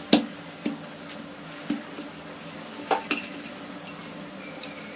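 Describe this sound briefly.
Stainless steel plate clinking and knocking as dough is kneaded and pressed by hand on it.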